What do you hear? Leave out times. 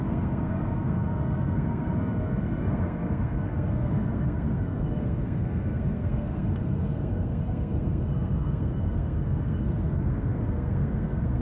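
Steady cabin noise inside a Boeing 737-800 on approach: a low, even rush of its CFM56-7B turbofan engines and the airflow, with a faint held hum.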